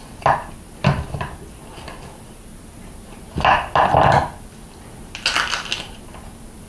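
Kitchen knife and raw rabbit pieces knocking on a wooden cutting board during butchering: single knocks about half a second in, then a louder clatter of knocks about three and a half seconds in and another run of knocks near six seconds.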